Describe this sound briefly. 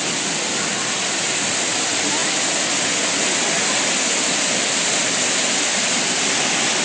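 Yeh Hoo waterfall pouring into a rocky stream: a steady, loud rush of falling and flowing water.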